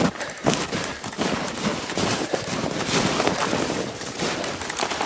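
Footsteps crunching through deep snow at a quick pace, about two or three steps a second.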